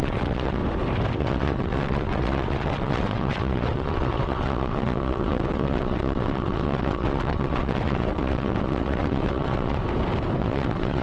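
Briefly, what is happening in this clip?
Steady wind rushing over the microphone of a Can-Am Ryker 900 three-wheeler riding at speed, with the bike's three-cylinder engine running underneath.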